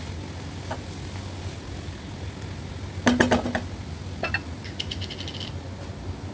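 Silicone spatula stirring food in a nonstick frying pan, knocking against the pan in a quick cluster about halfway through and once more a second later, over a steady low hum. Near the end a short rapid run of high ticks follows.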